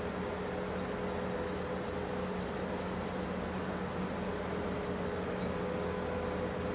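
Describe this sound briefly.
Brown Bear windrow machine running steadily as it turns poultry litter into a compost windrow, a constant mechanical drone with a steady hum.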